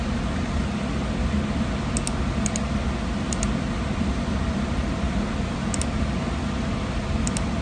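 A computer mouse clicked about five times, each click a quick double tick, over a steady low hum.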